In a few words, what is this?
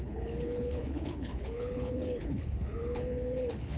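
pigeon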